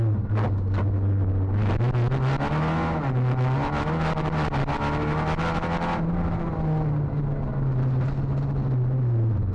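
Opel Astra rally car's engine heard from inside the cabin, pulling hard and revving up through the gears, then easing off as the revs fall, before pulling hard again near the end. A few sharp clicks come about half a second in.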